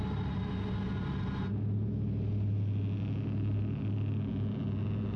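Motorboat engine running steadily at low speed, a loud low drone that holds an even pitch. About one and a half seconds in, the hiss above the drone drops away and the sound goes duller.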